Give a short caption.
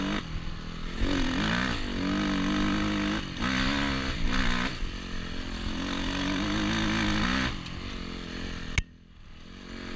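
Honda CRF250R's single-cylinder four-stroke engine revving up and down over and over as the rider works the throttle and gears.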